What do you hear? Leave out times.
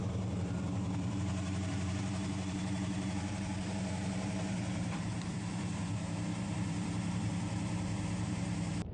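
1970 Pontiac GTO's V8 idling steadily through its dual exhaust, a deep, even rumble.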